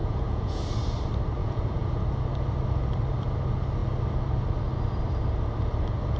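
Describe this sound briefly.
Cummins L9 diesel engine of an Alexander Dennis Enviro500 MMC double-decker bus idling while the bus stands still, heard from inside on the upper deck.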